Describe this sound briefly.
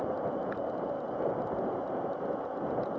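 Razor MX500 electric mini dirt bike riding on paved ground.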